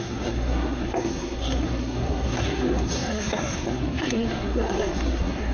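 Metal spoon scraping and clinking against a ceramic bowl while scooping shaved ice, with several separate sharp clinks. A steady low hum runs underneath.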